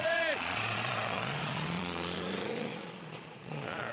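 Ford F-250's 7.3 Power Stroke turbo-diesel V8 accelerating hard as the lifted truck pulls away to roll coal. Its pitch climbs over the first three seconds, then the sound fades as it moves off.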